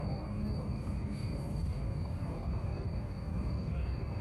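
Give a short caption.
Insects chirping in a steady, high, evenly pulsing trill over a low rumble.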